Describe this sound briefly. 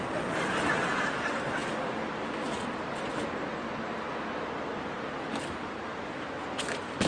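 BMX bike riding on a concrete skatepark ramp.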